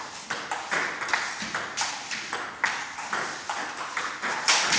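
Table tennis balls clicking off paddles and bouncing on tables in a rally, several sharp clicks a second at an uneven pace, with other tables' rallies mixed in.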